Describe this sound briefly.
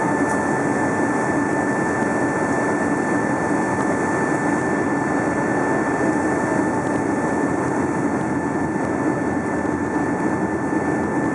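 Steady jet engine and airflow noise inside the cabin of a Boeing 757-200 descending on approach with its flaps extended, an even rush with a faint high whine and a low hum running through it.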